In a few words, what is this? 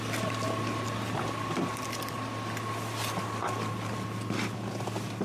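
car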